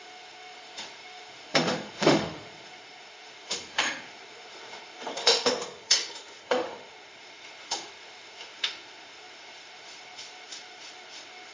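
Metal hand tools and engine parts clanking and clattering on a workbench, with a run of loud knocks in the first half followed by lighter clicks and faint ticks.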